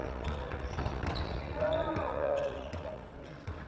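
Live court sound of an indoor basketball game: a basketball bouncing on the hall floor, with players' voices calling out.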